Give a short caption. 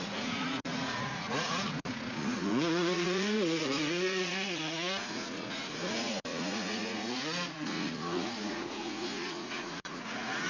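Motocross motorcycle engines revving hard as the bikes race along a dirt track. Several engines overlap, their pitch rising and falling again and again with the throttle.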